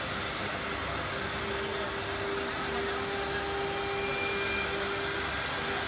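Automatic-loading CNC router running with its dust extraction: a steady whine over a continuous rushing machine noise, the whine dropping out briefly about a second in and again near the end.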